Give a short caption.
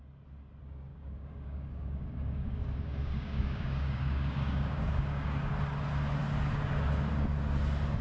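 Valtra tractor engine running steadily under load while mowing with a front mower.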